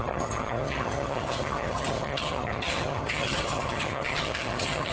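Typing on a computer keyboard: a run of soft, irregular clicks, thickest from about one and a half seconds in.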